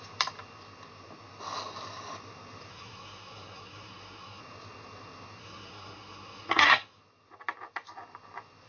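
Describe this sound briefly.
Scattered clicks, knocks and rustles of art materials (tissue, paint bottle and its cap) being handled on a wooden table, over a steady low hum.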